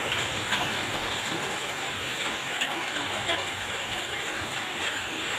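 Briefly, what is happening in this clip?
Heavy rain falling steadily on a wet concrete yard and fencing, a continuous hiss dotted with sharp splats of drops striking nearby.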